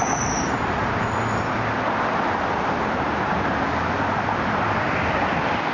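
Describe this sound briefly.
Steady road-traffic noise from vehicles crossing the Brooklyn Bridge roadway, an even continuous rush with no breaks.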